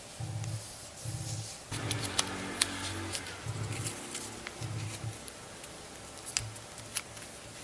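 Sheet of origami paper being folded and creased by hand on a tabletop: faint paper rustling and crinkling with light clicks, and soft low bumps about once a second as the fingers press the folds flat. A longer rustle comes about a third of the way in.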